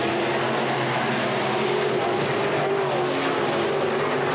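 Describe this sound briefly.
A pack of IMCA Sport Mod dirt-track race cars running laps, their V8 engines at racing speed blending into one loud, steady drone that swells and fades slightly as cars pass.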